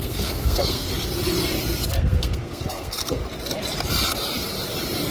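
Blue painter's tape being peeled off a boat's gelcoat hull, a quiet tearing scrape, over a low background rumble.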